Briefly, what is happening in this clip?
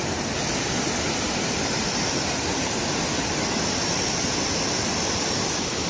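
Mountain stream rushing over rocks and down small cascades: a steady, even rush of water.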